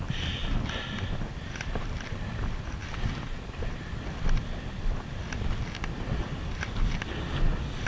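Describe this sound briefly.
Footsteps crunching on a gravel and rock trail at a steady walking pace, over a low rumble of wind and handling noise on a body-worn action camera.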